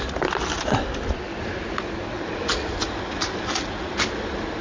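Footsteps crunching on loose shale and dry leaves on a steep slope: a string of irregular sharp clicks and crackles, the sharpest about two seconds in.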